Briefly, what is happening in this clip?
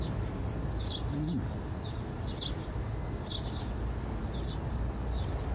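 A small bird chirping repeatedly.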